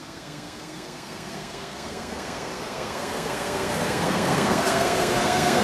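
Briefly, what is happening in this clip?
Tatra KT8D5 articulated tram pulling away and passing close by: its traction motors whine in several tones that rise steadily in pitch as it accelerates, growing louder until the tram is alongside.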